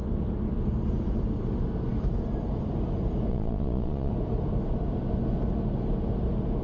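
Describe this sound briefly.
Steady road and engine noise of a car cruising at highway speed, heard from inside the cabin, with a low hum.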